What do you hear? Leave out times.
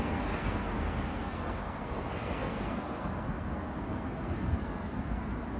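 Steady road traffic, with several vehicles swelling past one after another.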